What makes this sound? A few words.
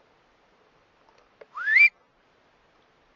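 whistle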